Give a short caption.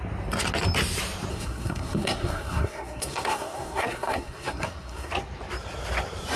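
Irregular metallic clinks and knocks of an oxygen-sensor socket being handled and fitted over a car's exhaust lambda sensor.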